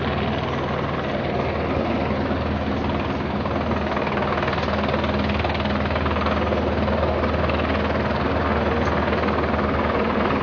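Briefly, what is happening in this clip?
A helicopter close by.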